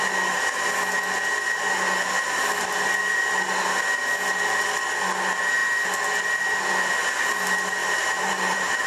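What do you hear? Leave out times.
A Värnamo metal shaper running as its ram strokes back and forth to plane the face of a grinder tool rest. It makes a steady mechanical whine with a regular low pulse from the strokes.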